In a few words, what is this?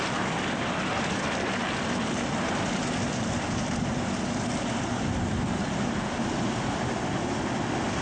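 wind, ship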